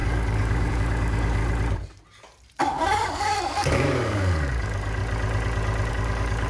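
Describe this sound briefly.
1999 Mercury 200 hp Optimax direct-injected two-stroke V6 outboard idling.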